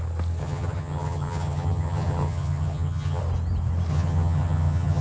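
A steady low hum with a few faint, short animal calls over it.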